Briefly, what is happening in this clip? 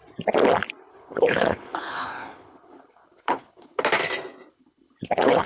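A person gulping water from a glass, close to the microphone.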